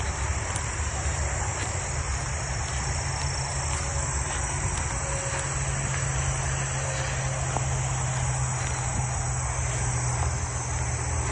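Steady chorus of crickets and other insects, an even high-pitched buzz, over a low steady rumble that grows stronger about halfway through.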